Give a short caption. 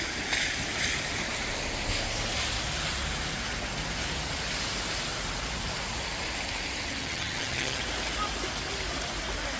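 A swollen river in flood, running high just short of overflowing its banks: a steady rush of fast water.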